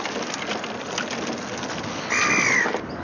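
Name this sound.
bird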